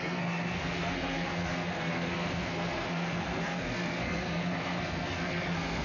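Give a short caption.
Motorcycles circling at speed inside a steel-mesh globe of death, their engines running in one loud, steady drone.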